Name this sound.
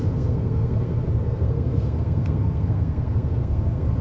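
bus engine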